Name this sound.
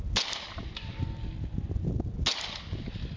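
pistol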